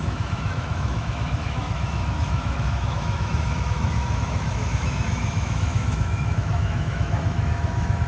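A motorcycle engine running steadily close by, a deep, even low rumble.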